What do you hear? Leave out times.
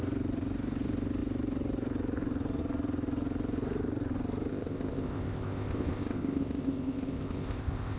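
Dirt bike engine running under way, a steady drone whose note shifts a few times with throttle.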